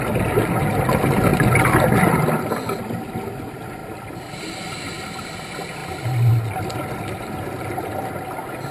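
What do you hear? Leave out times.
A scuba diver's regulator breathing underwater.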